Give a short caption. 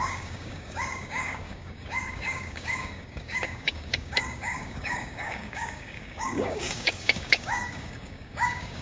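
Dog yipping over and over in short, high, rising yips, several in quick runs with brief pauses between.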